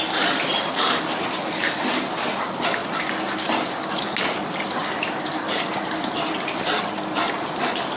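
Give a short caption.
Water splashing and trickling as a dog swims through a rocky pool, with scattered small splashes.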